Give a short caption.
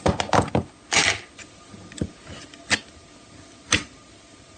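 Sharp clicks, taps and knocks of hands handling small objects on a tabletop, the loudest a third to half-way through.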